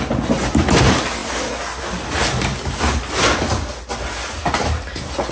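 Cardboard shipping box being opened by hand. About half a second in there is a sharp ripping sound as the packing tape comes away, then the cardboard flaps scrape and rustle as they are pulled open.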